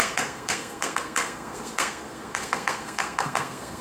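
Chalk tapping and clicking against a chalkboard while a short line of words is written: about a dozen sharp, irregular clicks.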